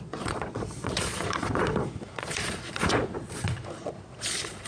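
Pages of a Panini football sticker album being turned and handled: paper rustling, with scattered light clicks and crinkles.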